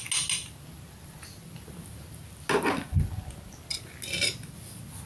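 Small metal cat food bowl clinking and scraping as a cat eats wet canned food from it: short clinks in a few bunches, with a low knock about three seconds in.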